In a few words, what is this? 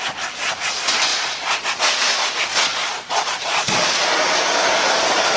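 scrubbing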